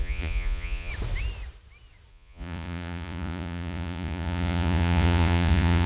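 A bird gives a quick series of arched chirps, about two a second. After a short gap, a van's engine comes in as a low rumble that grows steadily louder toward the end.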